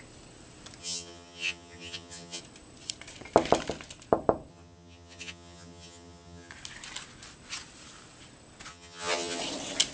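Rustling and scattered clicks from a handheld camera being moved about, with two louder knocks about three and a half and four and a half seconds in.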